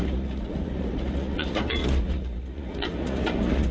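Rally car driving fast on a dirt track, heard from inside the cabin: a loud, constant rumble of engine and tyres on the loose surface, with sharp knocks about two and three seconds in.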